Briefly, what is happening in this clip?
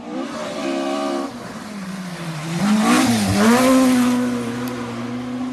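Ford Escort Mk2 RS rally car driven hard, its engine revving with the pitch climbing and dropping through the gears.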